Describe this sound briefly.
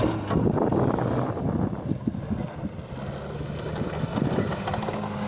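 Škoda Favorit's small four-cylinder petrol engine revving as the car is driven hard over rough dirt, the pitch rising and falling again and again with the throttle.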